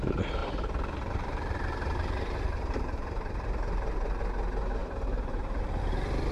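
Motorcycle engine running steadily while riding, with low wind rumble on the microphone.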